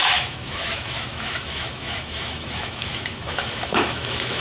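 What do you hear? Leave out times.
Wide flat paintbrush stroking and scraping across a painted panel, in short scratchy strokes.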